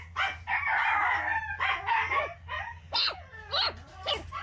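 Miniature Pinscher puppies, nearly four weeks old, squealing and yelping in a rapid string of short, high-pitched cries as they tussle together.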